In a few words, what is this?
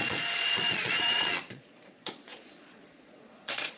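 cordless drill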